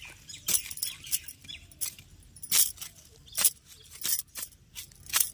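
A small hand digging tool chopping and scraping into dry, crumbly soil around a taro plant to loosen the corms. The strikes are sharp and short, about nine of them at an irregular pace of roughly one every half second to a second.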